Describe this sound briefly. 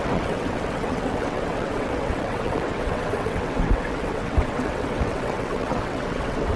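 Small mountain stream trickling and splashing among boulders into a pool, a steady rush of water. A few low thumps break through.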